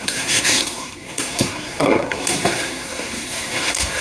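A crisp meringue pastry being bitten and chewed close up: irregular sharp crunches and crackles, the loudest about two seconds in, with a lip-smacking finger lick near the end.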